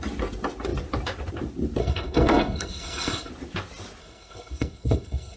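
Latch handles of a Lewmar portlight being turned down and snapped shut, clamping the newly made polycarbonate lens against its rubber seal. A run of small clicks and knocks, with one sharp knock about two seconds in as the portlight closes, and a few lighter knocks near the end.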